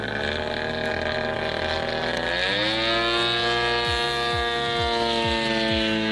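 Twin-cylinder two-stroke DLE 130cc gas engine of a large-scale RC Extra 300 aerobatic plane running in flight. Its pitch rises sharply about two and a half seconds in, then holds high and steady.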